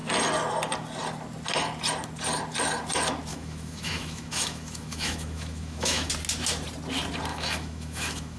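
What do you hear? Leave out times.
Steel split nut being handled and threaded by hand onto a machine spindle: light, irregular metallic clicks and scraping.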